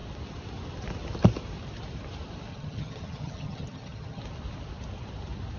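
Light rain falling steadily, faint, with one sharp click about one and a half seconds in.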